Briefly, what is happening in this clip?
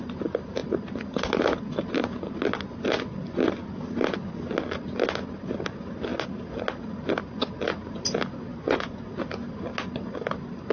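Close-miked mouth and chewing sounds.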